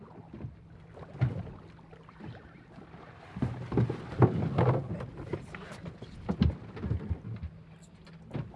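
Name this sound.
boat engine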